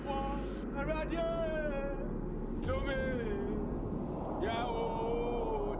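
A man singing in long, drawn-out gliding notes with short breaks between phrases, over a steady low rumble.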